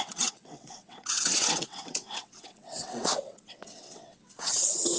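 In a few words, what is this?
breathing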